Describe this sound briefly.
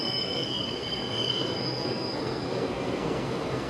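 R62A subway train running into an underground station: a steady rumble of steel wheels on the rails.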